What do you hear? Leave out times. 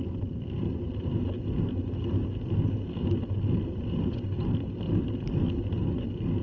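Steady low rumble of bicycle tyres on tarmac and wind on a bike-mounted camera during a road ride, with a few faint clicks.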